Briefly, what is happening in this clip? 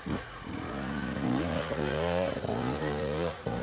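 Hard enduro motorcycle engines revving and blipping hard on a steep forest climb, pitch jumping up and down with the throttle, mixed with knocks and clatter of the bikes over roots and rocks.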